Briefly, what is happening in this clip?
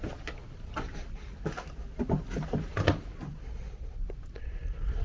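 Footsteps on stony ground: irregular scuffs and crunches.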